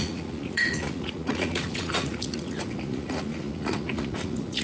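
Chewing a mouthful of crunchy fried taco shell, with scattered small crunches and a brief clink about a second in.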